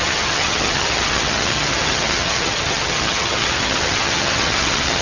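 Loud, steady static hiss with no other sound, the kind an analog FPV video receiver puts on its empty audio channel.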